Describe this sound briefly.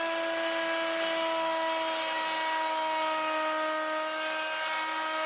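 Spindle motor of a homemade CNC router running with a steady pitched whine while its bit mills a groove in a wooden board, over the hiss of the cut; the pitch shifts slightly a few times as the cutting load changes.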